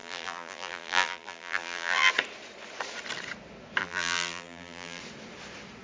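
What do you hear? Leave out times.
Small cardboard processor box and its cardboard insert being handled and pulled open.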